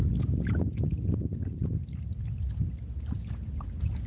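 Hooked fish thrashing and splashing at the water's surface on a bamboo pole line, in short scattered splashes over a steady low rumble.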